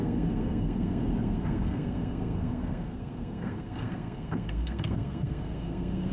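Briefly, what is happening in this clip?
Inside a moving car: steady road and engine rumble, with a few short knocks.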